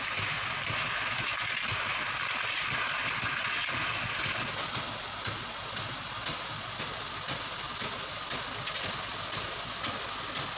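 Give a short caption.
Jain rain gun sprinkler throwing a high-pressure jet of water.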